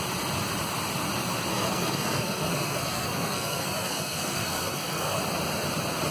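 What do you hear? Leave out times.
Firefighting hose nozzle spraying water in a wide fog cone, a steady rushing hiss.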